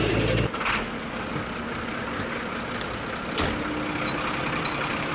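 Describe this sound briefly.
Heavy diesel engine sound revving up and down.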